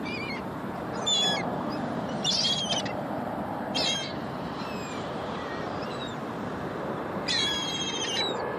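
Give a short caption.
Gulls calling: scattered loud, harsh calls.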